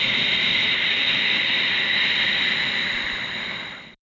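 A long audible exhalation, a steady hiss of breath made from the base of the throat, easing off slightly near the end and then stopping.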